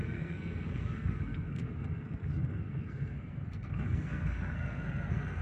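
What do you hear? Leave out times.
A car driving, heard from inside the cabin: a steady low engine and road rumble with a hiss of tyre and air noise.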